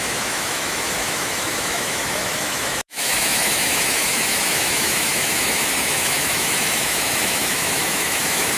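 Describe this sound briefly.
Waterfall and stream, a steady rush of falling and tumbling water over rock.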